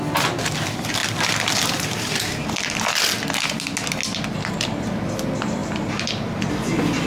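Plastic food packaging being torn open and crinkled by hand, a run of sharp crackles that is loudest and densest about two and a half to four seconds in.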